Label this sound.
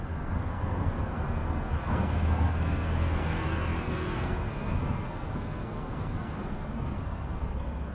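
traffic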